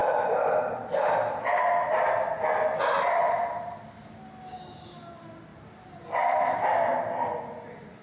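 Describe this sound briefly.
Dog barking off camera in a shelter kennel.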